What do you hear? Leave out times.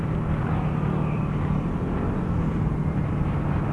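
Motor scooter engine running at a steady cruise, with wind rumble on the microphone.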